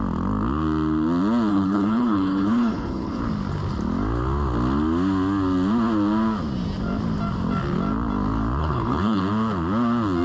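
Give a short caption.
Motocross bike engine at racing speed, revving up and falling back again and again as the throttle is opened and closed.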